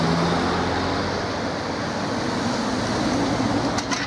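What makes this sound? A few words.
road traffic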